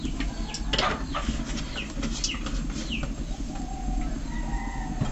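Small birds chirping repeatedly in short falling notes, with a chicken's drawn-out call about three and a half seconds in, over a low steady background noise.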